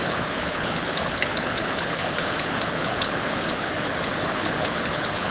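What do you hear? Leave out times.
Two eggs being beaten by hand in a bowl: a utensil clicks against the bowl in quick spells over a steady background hiss.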